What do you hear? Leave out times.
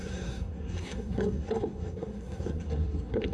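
Hydraulic hose fitting being threaded by hand onto a steel elbow on an electric-over-hydraulic valve.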